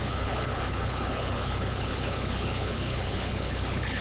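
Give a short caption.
Combine harvester's diesel engine idling steadily.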